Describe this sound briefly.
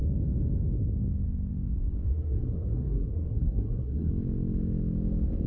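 Sport motorcycle engine running at road speed in fifth gear under heavy low wind rumble. The engine note rises and falls several times as the throttle changes through the curves.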